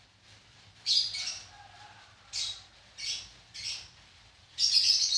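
A bird calling in short chirps, five in a few seconds, the last one longer.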